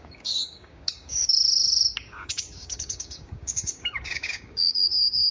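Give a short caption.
Caged cucak songbirds (cucak jenggot, cucak cungkok and cucak keling) singing: a string of short, loud whistled phrases and trills, broken up by brief pauses, with a couple of harsher chattering runs.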